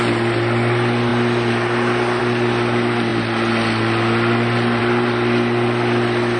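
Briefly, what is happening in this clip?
Bosch Rotak 34R corded electric rotary mower running, its 1300 W motor giving a steady hum as it is pushed through long grass.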